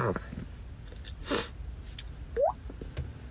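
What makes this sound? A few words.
beatboxing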